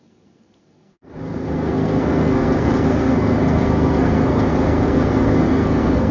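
Motorboat under way, heard from inside its wheelhouse: the engine runs steadily with a droning hum over the rush of the hull through the water. It fades in quickly about a second in, after a moment of near silence.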